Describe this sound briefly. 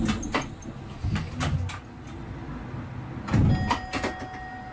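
Vehicle sounds.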